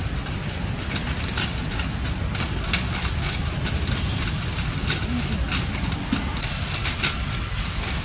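Airport terminal hall ambience: a steady low rumble with scattered light clicks as someone moves through the concourse.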